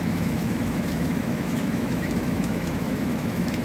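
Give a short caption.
Heavy rain pouring down onto a concrete platform: a steady hiss of rainfall with scattered single drop taps.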